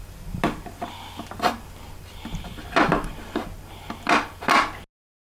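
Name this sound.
plastic toys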